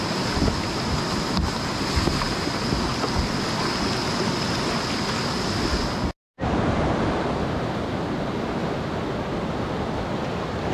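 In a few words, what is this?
river rapids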